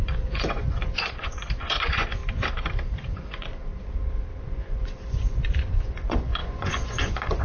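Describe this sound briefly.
Scattered metallic clicks and clinks of a box spanner working the rear drive-chain adjuster bolt on a motorcycle swingarm while the chain tension is being set, coming in short clusters, with a faint steady hum underneath.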